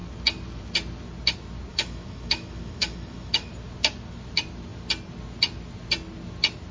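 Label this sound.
clock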